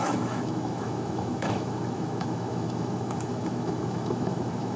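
Computer keyboard and mouse clicks: one sharp click about one and a half seconds in, then a few faint ticks over a low steady room hiss.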